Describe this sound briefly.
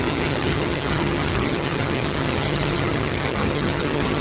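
Steady background noise: an even hiss over a low hum, with no clear single event.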